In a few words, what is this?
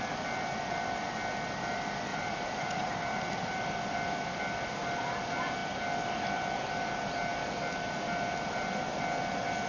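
bird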